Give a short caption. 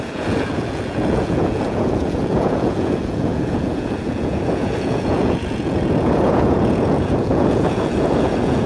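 Kubota L5018VN tractor's four-cylinder diesel engine running under load while its rear rotary tiller churns through grass and soil.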